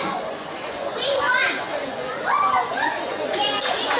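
Footballers' shouts and calls carrying across an open pitch during play, several short cries in a row, with a single sharp knock just before the end.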